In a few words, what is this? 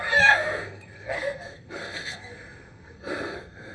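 human voice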